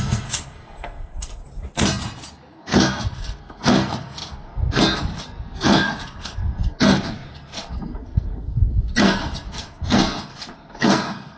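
A lever-action rifle fired in a rapid string, about ten shots roughly a second apart with one slightly longer pause, as the shooter works the lever between rounds.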